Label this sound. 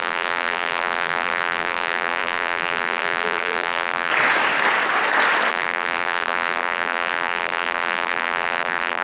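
audience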